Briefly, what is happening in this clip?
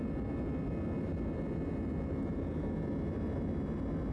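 Airbus A320's jet engines spooling up for take-off, heard from inside the cabin.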